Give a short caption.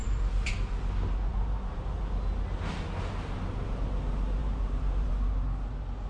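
Steady low machine rumble.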